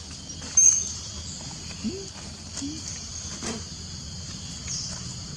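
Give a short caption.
Steady high-pitched insect chorus, with scattered light rustles and clicks from dry leaves.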